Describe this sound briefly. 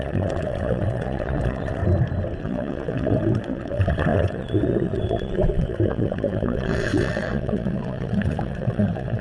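Underwater sound picked up by a diving camera.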